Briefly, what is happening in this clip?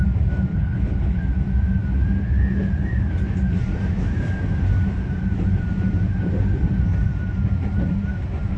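Narrow-gauge electric train running along the track, heard from inside the driver's cab.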